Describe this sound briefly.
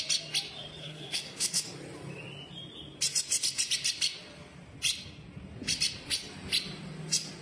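Grey-cheeked bulbul (cucak jenggot) singing.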